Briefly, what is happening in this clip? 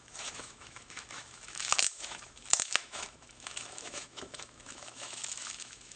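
Clear-glue floam slime packed with foam beads being squished and stretched by hand, the beads crunching in irregular bursts.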